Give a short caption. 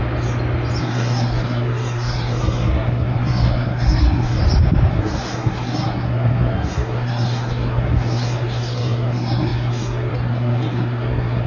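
Small birds chirping over and over, with a steady low rumble from a long freight train rolling past in the distance.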